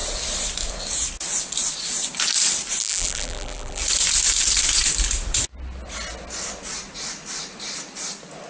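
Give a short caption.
Aerosol spray paint cans hissing as a wall is painted.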